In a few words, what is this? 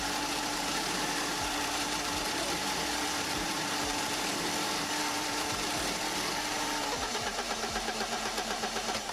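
car engine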